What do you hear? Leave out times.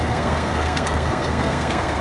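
Plywood coil-winding form turned by hand as magnet wire is wound onto it: a few light clicks over a steady low hum.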